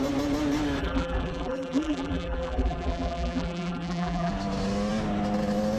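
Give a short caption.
Yamaha Banshee 350's twin-cylinder two-stroke engine running at a steady cruise, its pitch wavering.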